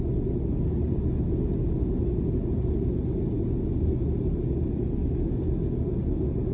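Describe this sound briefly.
Cabin noise of a Boeing 767-300 landing.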